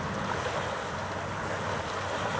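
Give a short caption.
Steady wind buffeting the microphone over an even rush of harbour water, with a faint steady hum underneath.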